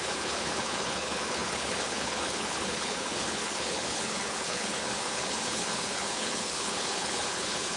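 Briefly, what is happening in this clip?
TracFOG PTO-driven fogger running steadily, a dense hiss of spraying fog over the tractor's engine.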